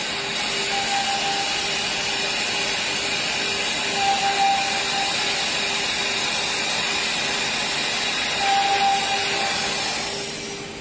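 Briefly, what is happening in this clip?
SUDIAO D1-E door CNC machine's horizontal spindle routing a lock slot into the edge of a wood door panel: a steady high spindle whine over the noise of the cutter in the wood.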